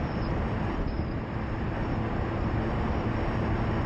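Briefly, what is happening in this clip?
Loud tyre and road noise picked up at the bumper of a Mazda MX-5 ND2 driving at speed.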